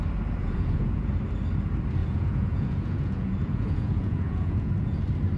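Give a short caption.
Interior noise of a Volvo B9S articulated bus under way: its Volvo D9B diesel engine and Voith automatic gearbox running steadily, with a low road rumble.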